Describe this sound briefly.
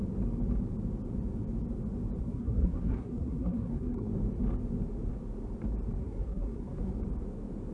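Steady low rumble of a car driving on a town road, engine and tyre noise heard from inside the cabin through the dash cam's built-in microphone.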